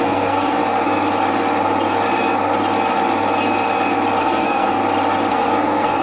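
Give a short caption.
A few knocks.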